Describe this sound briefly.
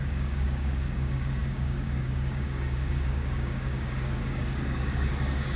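A 2013 Honda CR-V's 2.4-litre four-cylinder engine idling steadily, heard from inside the cabin.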